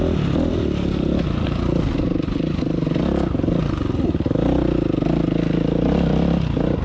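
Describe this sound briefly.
Dirt bike engine running while riding a single-track trail, its pitch rising and falling with the throttle.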